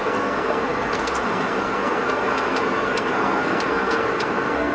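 Steady road and engine noise of a moving car, heard from inside the cabin, with about ten light clicks scattered at irregular intervals.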